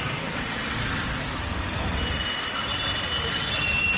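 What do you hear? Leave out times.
City street traffic: a steady rumble of passing motor vehicles.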